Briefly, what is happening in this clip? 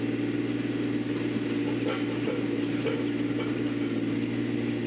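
John Deere 1025R subcompact tractor's three-cylinder diesel engine running steadily at an even pitch as the tractor moves about.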